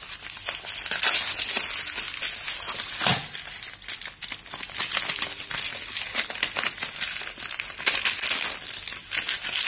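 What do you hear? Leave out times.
A black plastic courier bag being cut open with scissors and torn apart by hand, crinkling and tearing with many sharp cracks.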